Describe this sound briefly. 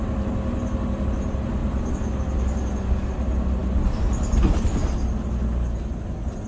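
Scania OmniCity single-deck bus heard from inside the passenger saloon while it is under way: the rear-mounted diesel engine and drivetrain run with a steady low drone, and the engine note shifts a few times.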